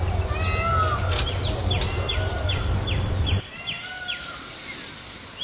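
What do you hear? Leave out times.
Natural ambience: several birds chirping and whistling in short rising and falling calls over a steady, high-pitched insect drone.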